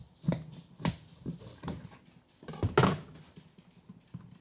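Dog making a few short, sharp vocal sounds, the loudest about three seconds in.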